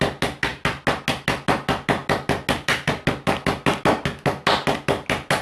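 Wooden rolling pin beating a wrapped block of firm margarine on a granite worktop: quick, even knocks, about six a second. The cold block is being pounded flat into a square slab for laminating puff pastry.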